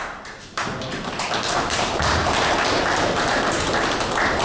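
Applause from a roomful of people, many hands clapping at once. It starts a moment in and fills out after about a second.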